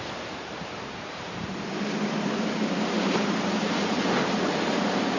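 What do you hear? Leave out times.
Wind and surf rushing.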